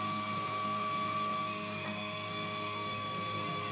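Auto Crane's telescoping boom extending under power, its drive motor giving a steady hum with a constant high tone.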